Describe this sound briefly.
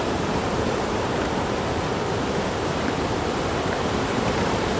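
Wimbach, an alpine mountain river, rushing over rocks and gravel.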